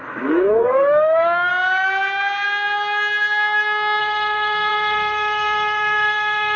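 Hörmann ASC ECN600 siren sounding a test: its tone sweeps up quickly from low pitch a little after the start and settles about one and a half seconds in into a loud, steady wail that holds.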